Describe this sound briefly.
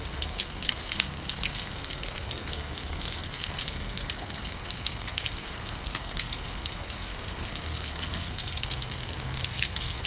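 Steady rain falling on wet pavement and standing water.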